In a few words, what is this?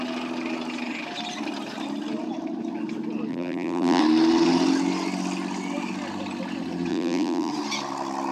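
vehicle engine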